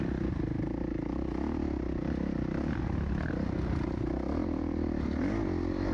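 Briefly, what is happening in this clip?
Dirt bike engine running loud, heard from on the bike, its pitch rising and falling again and again as the throttle opens and closes over a rough forest trail.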